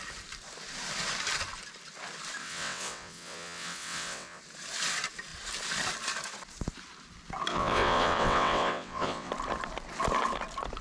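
Rustling and crunching of bog shrubs and moss being handled or trodden, with scattered sharp clicks and snaps; the loudest, longest rustle comes about seven seconds in.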